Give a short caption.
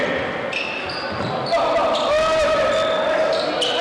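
A basketball bouncing on a hardwood court, with players calling out and shouting during live play, echoing in a large gym.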